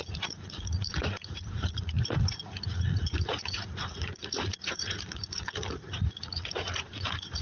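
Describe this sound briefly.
Footsteps crunching on dry, loose beach sand, an uneven run of soft scuffs and clicks.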